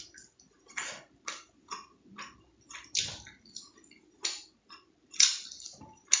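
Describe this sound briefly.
Close-up eating by hand: wet squishing and sticky clicks of rice and dal being mashed with the fingers on a plate, with chewing and lip smacks, in a run of short irregular clicks.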